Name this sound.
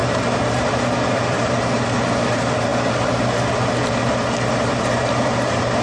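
fan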